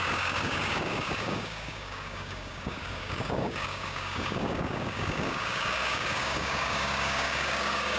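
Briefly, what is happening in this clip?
John Deere 300 tractor's three-cylinder diesel engine running.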